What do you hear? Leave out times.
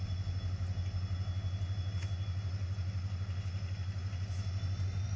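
Passenger train pulling out of the station.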